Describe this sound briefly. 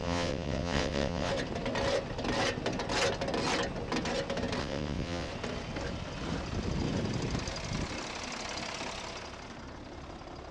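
Ford L8000 truck's six-cylinder diesel engine idling steadily.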